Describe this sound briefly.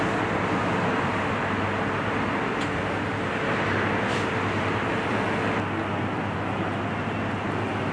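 A vehicle engine idling steadily over outdoor traffic noise.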